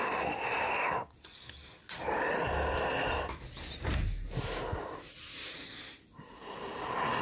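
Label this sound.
sliding door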